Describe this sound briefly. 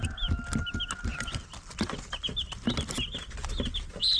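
A group of baby chicks peeping continuously in rapid, high-pitched cheeps, with scattered light knocks and scuffles among them.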